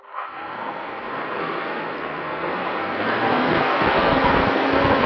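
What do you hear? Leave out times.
Radio-controlled Cessna 188 model airplane heard from its onboard camera.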